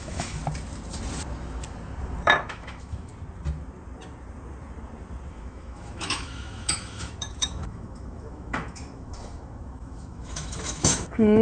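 Boska cheese knife clinking and scraping against a plastic food tub and a ceramic saucer as butter is scooped and spread on bread, with a handful of sharp clicks spread through; the tub's plastic lid is handled first. Just before the end someone hums an appreciative "mm".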